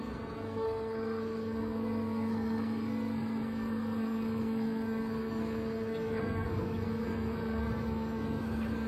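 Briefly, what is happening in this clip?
Steady machine drone of a Y81K-630 hydraulic scrap metal baler running on test, a constant hum with two held tones.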